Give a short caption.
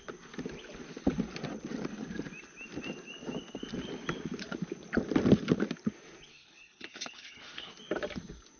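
Small boat being paddled: water swishing and sloshing with several sharp knocks.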